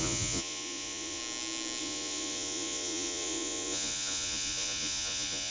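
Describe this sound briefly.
Electric tattoo machine buzzing steadily as its needle inks an outline into skin.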